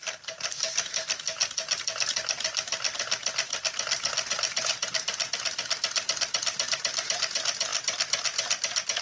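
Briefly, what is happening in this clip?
Homemade Stirling engine driving a small syringe water pump, running with a fast, even mechanical clatter.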